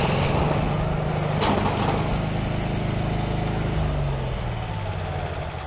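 Scag Tiger Cat zero-turn mower's engine running under load with a single pop about one and a half seconds in, then slowing and dying over the next few seconds: the engine has thrown a connecting rod through the side of the block.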